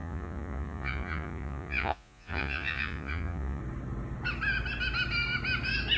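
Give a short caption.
Fledgling blue jay begging for food: a few short harsh calls.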